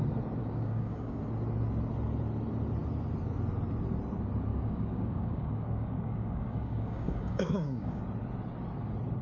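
Engine and road noise of a vehicle driving slowly, heard from inside the cab: a steady low hum and rumble. A brief falling vocal sound comes about seven seconds in.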